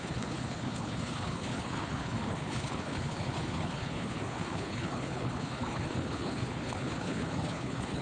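Steady low rumble of a semi truck on the move: engine and road noise with some wind noise.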